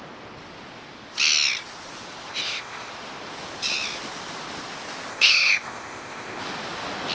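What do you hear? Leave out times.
Surf breaking on the beach, swelling and fading.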